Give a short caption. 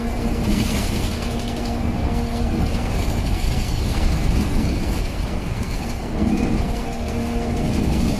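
Scania L94UB city bus running at full throttle, heard from inside the passenger cabin: a loud, steady low rumble of engine and road noise.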